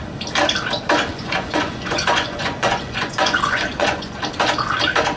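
Water splashing and gurgling in short, uneven bursts as the miniature steam locomotive's hand pump is worked, pushing water from the side tanks through the pipework into the boiler.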